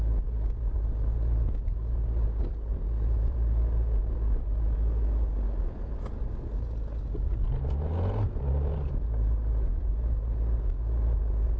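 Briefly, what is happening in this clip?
Car engine and road noise heard from inside a moving car: a steady low rumble.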